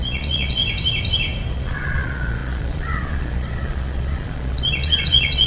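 A bird calling outdoors: two runs of about five quick repeated high notes, one near the start and one near the end, with a lower, rougher call in between. A steady low rumble runs underneath.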